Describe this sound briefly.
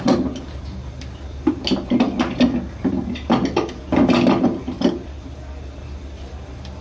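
Irregular clicks, knocks and clatter of toilet cistern flush parts being handled and fitted inside the cistern, coming in clusters with short pauses between them.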